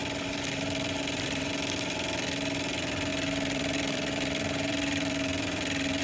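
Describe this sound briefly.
Microcosm M89 miniature brass steam engine and boiler running steadily.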